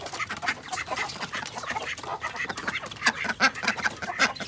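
A flock of chickens clucking, many short calls overlapping.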